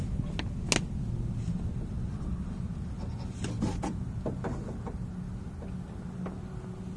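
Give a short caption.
Scattered light clicks and taps as a hand works the exposed door-handle mechanism and its coil spring, over a steady low rumble.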